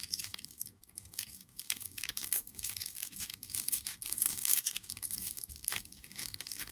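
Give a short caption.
A crinkly plastic lollipop wrapper being torn open and peeled off the candy by hand: an irregular run of crackling rustles and sharp crinkles.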